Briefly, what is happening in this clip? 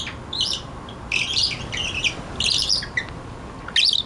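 Twist-type bird call, a small red cylinder with a metal plug, twisted back and forth to make short squeaky bird-like chirps.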